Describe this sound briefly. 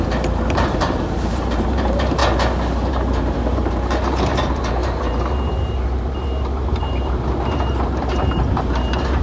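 Heavy diesel earthmoving machines at work, a bulldozer and dump trucks.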